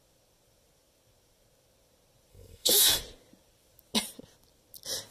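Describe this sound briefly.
A person sneezing, set off by chhinkni, a sneeze-inducing herb snuff.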